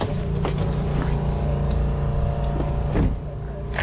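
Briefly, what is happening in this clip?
Hummer H3 engine idling steadily.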